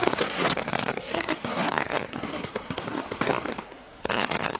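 Water splashing and sloshing in a paddling pool as a child's hand paddles in it, heard as a dense run of irregular crackling splashes that thins out briefly near the end.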